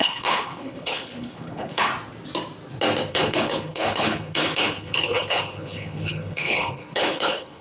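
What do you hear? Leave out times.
Steel spoon stirring raw rice in a pressure cooker, scraping and knocking against the pot in repeated, irregular metallic clinks.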